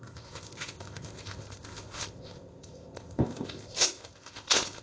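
Thin plastic shrink-wrap crinkling and crackling as hands pull it off a photobook, with three louder sharp crackles in the last two seconds.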